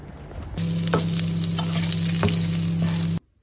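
Food frying in a pan, sizzling with scattered spattering pops over a steady low hum, for about two and a half seconds; it starts abruptly about a second in and cuts off suddenly near the end.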